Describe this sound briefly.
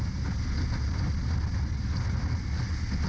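Honda CB500X motorcycle's parallel-twin engine running at a steady cruising speed: an even low rumble with road noise.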